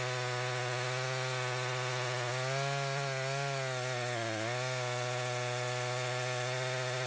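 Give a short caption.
Two-stroke chainsaw on a chainsaw mill running at full throttle under load, ripping a log lengthwise into a board.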